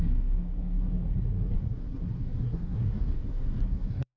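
Steady engine and road rumble heard from inside a moving vehicle, cutting off abruptly near the end.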